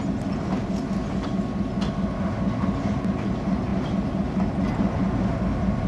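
Diesel locomotive of a CN freight train approaching slowly, its engine a steady low rumble that grows slightly louder.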